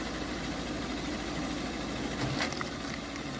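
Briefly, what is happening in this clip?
An old tractor's engine running steadily as it drives a band sawmill, with a few short knocks from logs being handled.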